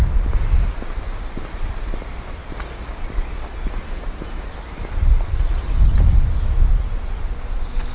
walking on the Road, Traffic Sound, Birdsong
Germany, 11 May 2014, 16:01